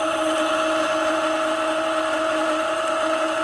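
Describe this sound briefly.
Anfim 75 mm flat-burr coffee grinder with titanium burrs grinding a timed, pre-programmed dose into a dosing pot. The motor runs with a steady hum and whine.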